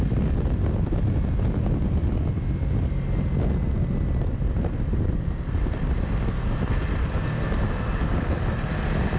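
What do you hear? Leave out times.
Wind rushing over a GoPro's microphone on a Yamaha MT-03 at highway speed, with the motorcycle's engine running steadily beneath it.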